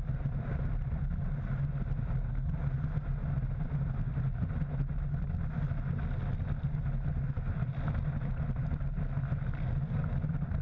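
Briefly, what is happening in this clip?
Wakeboard skimming across the water at speed, a steady, muffled low rush of spray and wind against the board-mounted action camera in its housing, with a steady low drone underneath.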